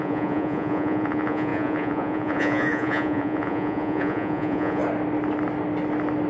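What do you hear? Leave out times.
Cabin noise of a diesel railcar running along the line.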